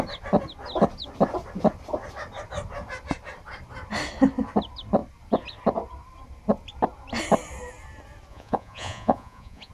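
Broody Rhode Island Red hen on her nest clucking in short, evenly repeated clucks, about two or three a second, to her newly hatched chick, which peeps high and thin among them. Near the end a louder, drawn-out sound with a slowly falling pitch comes in.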